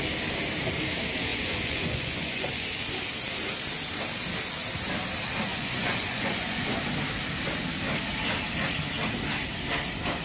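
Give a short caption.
Bulleid Battle of Britain class steam locomotive 34081 '92 Squadron' hissing steam as it pulls away.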